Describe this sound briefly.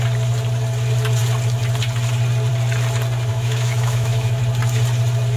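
Small electric motor of a miniature toy concrete mixer switched on and running, turning the drum through its gear: a steady hum with scattered light clicks and rattles.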